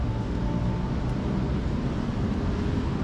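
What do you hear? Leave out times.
Steady city street ambience: a low, unbroken rumble of traffic on a busy avenue.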